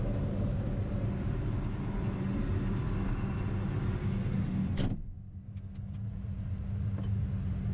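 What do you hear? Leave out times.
Case IH Magnum 400 tractor's 8.7-litre FPT six-cylinder turbo diesel running steadily while working in the field, with a constant engine note.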